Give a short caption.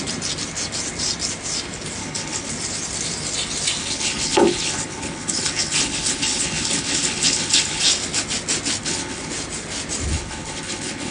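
Fingertips rubbing a gritty homemade face scrub, wet and oily, over the skin of the face. Faint, quick scratchy strokes.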